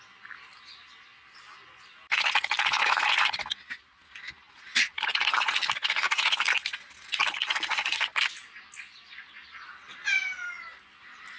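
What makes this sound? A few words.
forge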